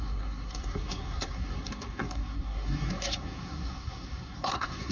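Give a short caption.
Scattered sharp clicks and taps of hand tools and screws against the metal bracket and plastic dash trim of a car's radio mount, as the head unit's fixing screws are taken out. Under them a steady low hum and a faint steady high whine.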